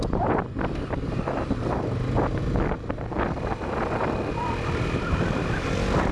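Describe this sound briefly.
Motorcycle riding along at a steady pace: its engine running under a loud, gusty rumble of wind on the camera microphone.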